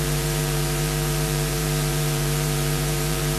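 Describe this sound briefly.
Steady electrical mains hum with many evenly spaced overtones and a layer of hiss, from the audio feed while the microphone is switched off.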